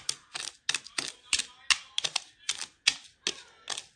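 Metal spoon scraping through a dry salt-and-sugar cure mix against the bottom of a clear dish, in short repeated strokes about three a second as the cure is mixed.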